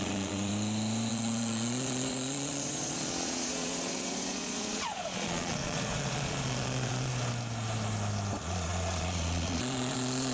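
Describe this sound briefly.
Locost kit car's turbocharged Nissan CA18DET four-cylinder engine pulling hard, heard from the open cockpit. Its pitch climbs through each gear and drops sharply at each shift or lift, several times over, with steady wind and road noise.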